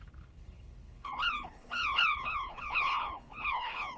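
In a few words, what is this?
goose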